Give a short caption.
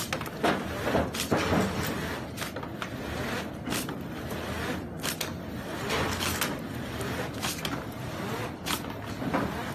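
Semi-automatic carton box folder-gluer running with a steady mechanical noise as cardboard blanks travel along its belts, with frequent sharp clacks at irregular intervals.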